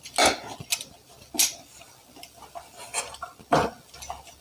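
Semolina dough being kneaded by hand in a stainless steel bowl: irregular sharp clicks and knocks, about two a second, as the hand works the dough against the bowl.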